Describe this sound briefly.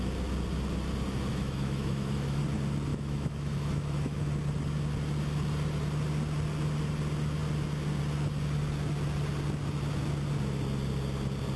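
Stampe SV.4 biplane's Renault four-cylinder inverted inline engine and propeller running in flight, heard from the open cockpit over steady wind rush.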